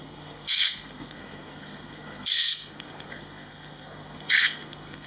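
Young parakeet giving three short, raspy begging calls about two seconds apart while being spoon-fed formula.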